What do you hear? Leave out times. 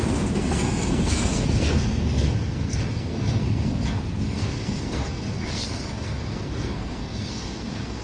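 Diesel-hauled freight train passing close by.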